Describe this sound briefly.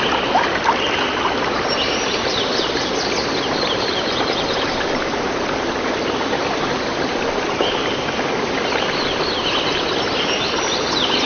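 Steady sound of a flowing stream.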